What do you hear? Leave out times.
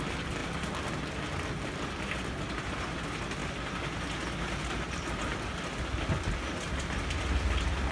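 Steady rain falling.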